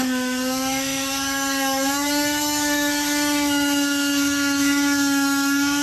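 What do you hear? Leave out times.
Handheld rotary tool with a cut-off wheel whining steadily as it cuts through a plastic cup-holder console.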